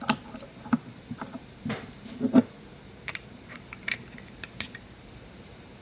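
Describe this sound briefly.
Small clicks and taps of metal and plastic parts of a MAS-G airsoft grenade being handled as a primer is loaded into the insert on its base.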